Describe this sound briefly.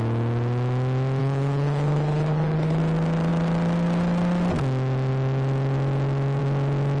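2015 Porsche Boxster 981's 2.7-litre flat-six through a Fabspeed Maxflo aftermarket exhaust, pulling up through a gear with a rising note.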